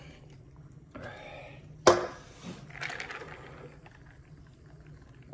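A drink poured from a can into a glass of ice, with one sharp knock about two seconds in, then sips from the glass. A low steady hum runs underneath.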